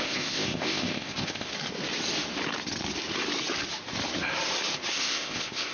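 Continuous nylon rustling and crinkling as an inflated air sleeping pad is pushed and slid against the tent's floor and walls, full of short crackles.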